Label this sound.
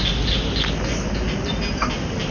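ambience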